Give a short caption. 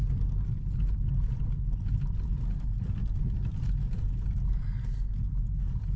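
Car driving on a gravel and dirt road, heard from inside the cabin: a steady low rumble of engine and tyres, with faint scattered clicks.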